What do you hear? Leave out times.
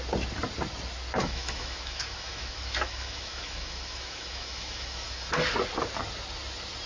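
Irregular wooden knocks and clatters from offcut boards being handled at the coop wall. There are a few light knocks.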